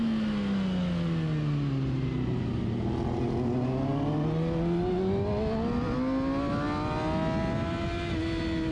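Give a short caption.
Kawasaki Ninja ZX-6R 636 inline-four engine heard onboard at track speed, its pitch climbing as it accelerates and sweeping down as it slows, several times over, with a constant rushing noise.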